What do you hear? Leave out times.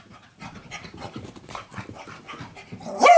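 Beagle-type dog barking and growling in a post-bath frenzy, about a dozen short, throaty barks and yowls in an irregular string.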